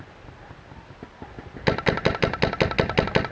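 RAP4 468 paintball marker firing a rapid string of about a dozen sharp shots, roughly seven a second, starting a little over halfway through and stopping abruptly.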